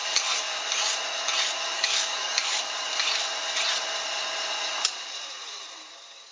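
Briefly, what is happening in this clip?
Vintage Karger lathe's motor spun up by its variable frequency drive.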